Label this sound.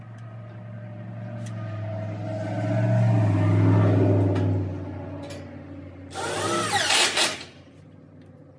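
drill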